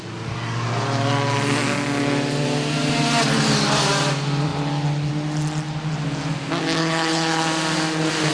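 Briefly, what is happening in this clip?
Vintage production sports cars of under 2 litres going by one after another, each engine note rising and falling in pitch as it passes.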